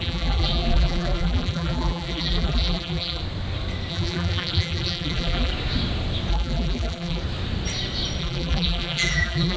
馬祖村, Nangan Township - At bus stop
At bus stop, Small village
福建省, Mainland - Taiwan Border, 15 October